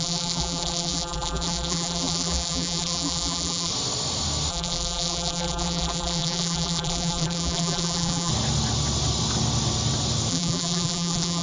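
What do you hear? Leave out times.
Steady outdoor background noise: an even high hiss with a thin high tone in it, over a low hum, with no distinct events.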